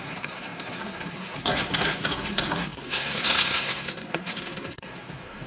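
A wire whisk clinks against a ceramic bowl of sauce. About two and a half seconds in, crisp toasted pita pieces are scraped from a frying pan with a spatula and slide rattling into a glass dish, the loudest part, ending with a click.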